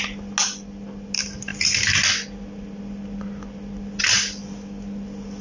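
Light clicks and scratchy rustles of fingers handling thin hook-up wire on a small rotary switch's solder tags, over a steady low hum. A short hiss comes about four seconds in.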